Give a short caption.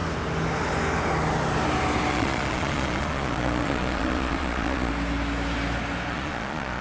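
Steady rumble of road traffic.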